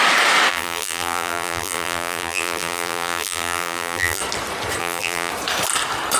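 Loud crowd noise that cuts off suddenly about a second in, then a badminton rally in a quiet hall: sharp racket strikes on the shuttlecock roughly once a second, with a few short squeaks of court shoes.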